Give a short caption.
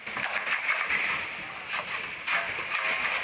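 Several people talking and calling out over a steady rushing of floodwater, with scattered knocks.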